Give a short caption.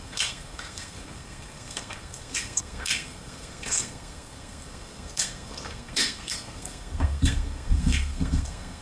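Close-miked eating sounds: wet lip and tongue smacks as mouthfuls of rice are chewed, scattered irregularly.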